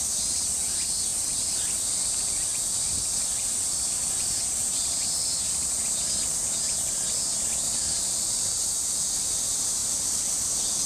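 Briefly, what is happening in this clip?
Insects singing in a steady, high-pitched chorus that never lets up, with a rapid pulsing trill running through it.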